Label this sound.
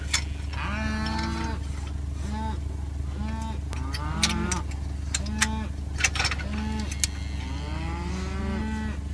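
cattle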